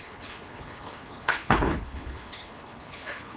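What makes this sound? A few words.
pan and utensil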